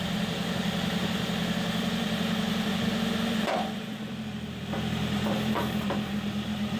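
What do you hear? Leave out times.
Diesel engine of a New Holland B115B backhoe loader running steadily, its note shifting a few times, with a few sharp clicks along the way.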